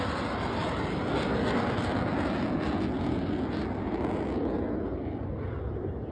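Jet engine noise from a Blue Angels F/A-18 Super Hornet just after a low pass, fading and sinking to a deeper rumble as it flies away.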